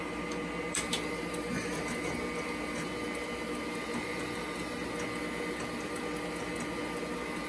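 A single sharp keyboard keystroke about half a second in, as the DOS format command is entered, then the steady hum of the vintage IBM PC's fan and drives as it loads the format program.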